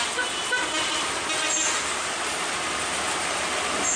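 Vehicle horn tooting briefly right at the start and again around one and a half seconds in, over the steady hiss of heavy rain and the running engines of trucks climbing a steep hairpin bend.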